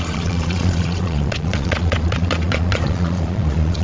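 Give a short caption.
Liquid poured through a plastic colander and splashing into a large pot of soup broth.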